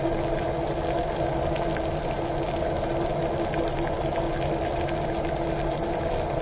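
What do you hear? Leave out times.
Mussel soup boiling hard in a small electric pot: a steady bubbling with faint pops over a constant low hum.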